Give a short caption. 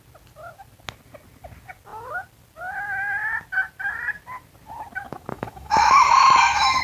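Domestic chickens calling: a rooster crowing and hens clucking.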